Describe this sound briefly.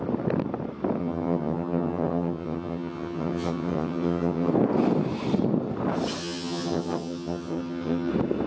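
A heavy rotator wrecker's diesel engine running steadily under load, powering the boom hydraulics while the boom holds a forklift on its winch lines.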